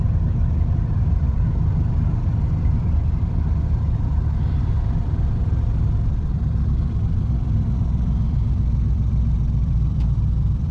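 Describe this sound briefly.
Vehicle engine and road noise heard from inside the cab while driving.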